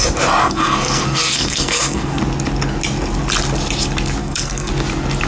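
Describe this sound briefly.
Sticky, sauce-glazed braised chicken being pulled apart by hand: wet squelches and small sticky clicks.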